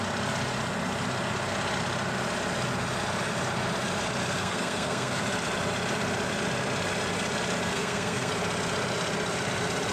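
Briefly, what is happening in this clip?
Caterpillar 637 twin-engine scraper's diesel engines running hard while it loads dirt in the cut, growing steadily louder as the machine comes closer.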